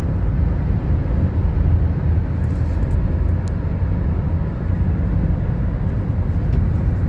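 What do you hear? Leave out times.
Steady rumble of road noise from a car moving at highway speed, heavy in the low end.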